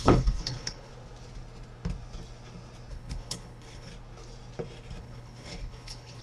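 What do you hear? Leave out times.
Carving knife paring and cutting into a wooden spoon blank by hand: a run of small scraping cuts and clicks.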